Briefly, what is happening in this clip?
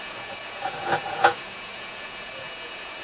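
Steady low hiss of room and recording noise, with a few soft rustles and clicks from a paper towel being handled.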